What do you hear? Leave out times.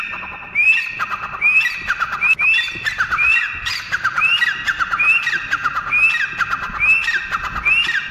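Grey francolin (teetar) calling.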